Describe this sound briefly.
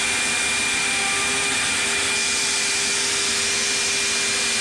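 7-horsepower router spindle of a Builders Automation 5-axis CNC stair routing machine running and cutting into a wooden stair board: a steady high whine over a constant rushing noise of cutting and chip extraction.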